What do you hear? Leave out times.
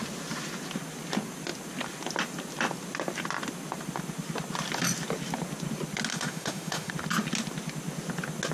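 Hands fitting a gel recoil pad onto the polymer buttstock of a Benelli Supernova shotgun: irregular clicks, taps and knocks of rubber and plastic as the pad is worked and pressed onto the stock.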